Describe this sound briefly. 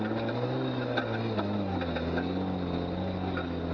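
1997 Lexus LX450's inline-six engine pulling at crawling speed up a steep dirt bank.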